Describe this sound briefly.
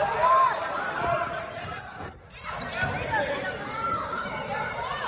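Basketball game in a gym: the ball dribbling on the hardwood and players and spectators shouting and talking over one another, echoing in the hall.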